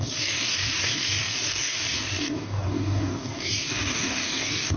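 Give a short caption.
Slices of elephant foot yam sizzling in hot oil in a frying pan.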